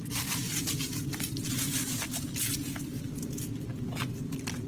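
Irregular crunching and crackling of steps over dry leaves and mulch, over a steady low rumble.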